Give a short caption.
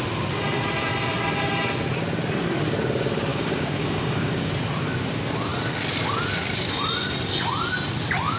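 Steady street-traffic rumble.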